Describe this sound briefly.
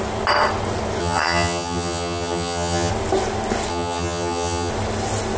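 Wooden spatula stirring and scraping scrambled egg through baked beans in a nonstick pan, over a steady hum from the induction cooktop.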